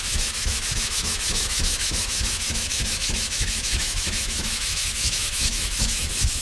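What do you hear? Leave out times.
Dry sandpaper rubbed by hand over hardened primer and guide coat on a car's steel dash panel, in quick, even back-and-forth strokes that make a steady scratchy hiss. This is block-sanding the primer flat, cutting the guide coat away to show the low spots.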